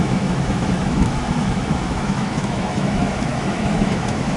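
Steady low rumble of a car driving, its engine and tyre road noise heard from inside the cabin.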